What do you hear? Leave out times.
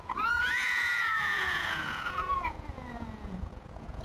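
Cats yowling at each other in a territorial standoff over feeding ground.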